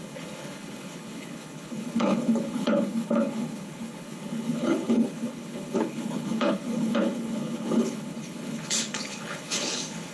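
Irregular clicks and light knocks of small parts, wire and tools being handled while splicing a tail light's wiring, starting about one and a half seconds in, with a brief hiss near the end.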